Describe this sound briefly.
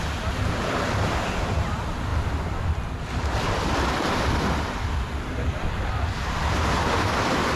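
Small surf breaking and washing up the beach.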